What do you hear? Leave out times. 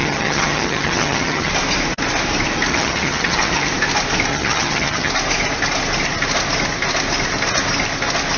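Stäubli Delta 110 automatic drawing-in machine and the textile machinery around it running, heard as a steady, dense mechanical noise with no clear beat.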